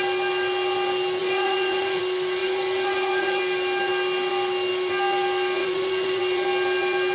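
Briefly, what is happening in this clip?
CNC router spindle running at a steady high-pitched whine while its small bit mills a pocket in the wooden cutting board, with a hiss of cutting underneath.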